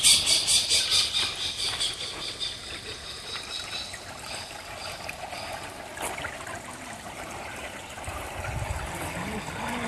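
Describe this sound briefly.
Birds calling in the trees.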